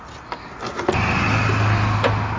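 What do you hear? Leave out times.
Metal clicks, taps and knocks of hand tools working a wiper transmission linkage clamped in a small bench vise, pressing out a worn bushing.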